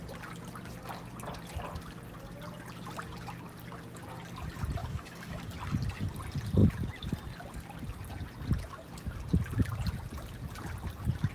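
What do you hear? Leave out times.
A turtle urinating: a faint trickle of liquid over a steady low hum, with scattered low thumps in two spells.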